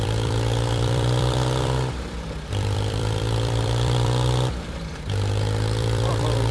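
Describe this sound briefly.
Diesel tractor engines of a Mahindra 575 and a Mahindra 265 running hard under heavy load in a tractor tug-of-war. The engine note dips and recovers several times.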